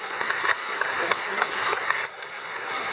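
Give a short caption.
Audience applauding.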